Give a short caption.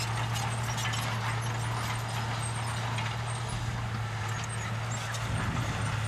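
Heavy diesel engine of a construction machine running steadily.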